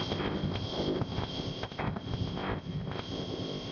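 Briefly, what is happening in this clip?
A model plane's motor and propeller whining steadily through heavy wind rush on the onboard camera's microphone.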